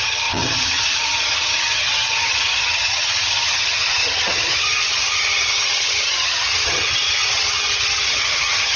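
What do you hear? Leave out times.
Cordless drill spinning a toilet bowl brush in a bathtub of soapy water, scrubbing a stain.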